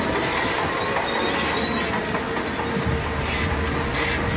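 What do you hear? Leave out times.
Crawler bulldozer at work: its diesel engine runs steadily under load while the steel tracks clank and squeal.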